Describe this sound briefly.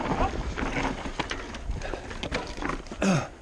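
Mountain bike descending a dirt forest trail: wind rumbling on the camera microphone, with tyre noise and rattles and knocks from the bike over the bumpy ground.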